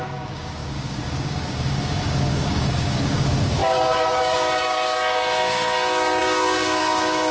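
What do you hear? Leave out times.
Air horn of the lead BNSF diesel locomotive on a loaded coal train, several notes sounding together, blown long, short, long. The locomotives' diesel engines rumble low underneath and grow louder as they pass.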